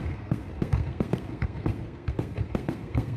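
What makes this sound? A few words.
fireworks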